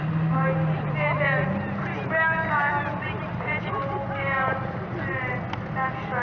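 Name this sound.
car engine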